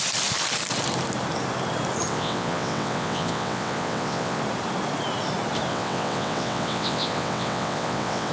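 Footsteps crunching through dry fallen leaves, stopping about half a second in. After that there is a faint outdoor background with a few scattered high bird chirps.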